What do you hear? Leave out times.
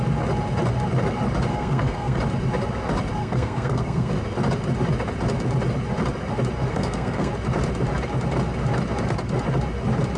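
Rail motorcar (speeder) running along the track: a dense, steady rattle and clatter of its wheels over the rails, full of quick clicks.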